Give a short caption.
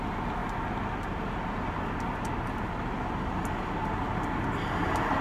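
Steady low hum inside a stopped car's cabin, with a few faint light clicks.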